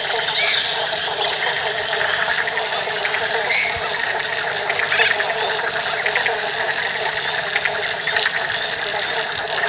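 Dense frog chorus: many frogs calling at once in a steady, overlapping din, with a few thin high notes above it and one sharp click about four seconds in.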